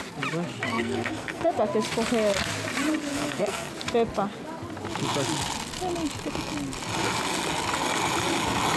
Sound effects > Objects / House appliances
Grinding cumin in La Cancha market in Cochabamba, Bolivia.